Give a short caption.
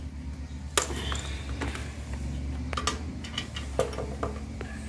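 Metal parts clinking and knocking as a reverse gearbox, chain and sprockets are fitted.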